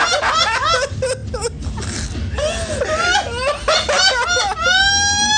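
Several men laughing hard in quick, high-pitched bursts, with one long high-pitched squeal of laughter about four and a half seconds in.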